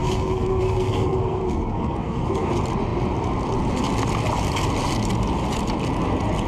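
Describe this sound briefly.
Steady rushing noise and street traffic while riding an e-bike in city traffic, with scattered clicks and knocks.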